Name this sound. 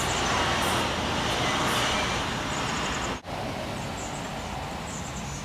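traffic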